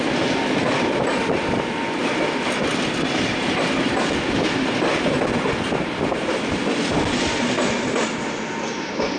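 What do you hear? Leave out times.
Corail passenger coaches rolling past along the platform.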